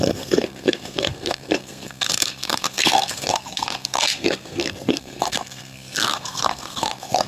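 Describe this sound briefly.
Baked clay pipes, some coated in wet clay paste, being bitten and chewed close to a microphone: dense, sharp crunches throughout.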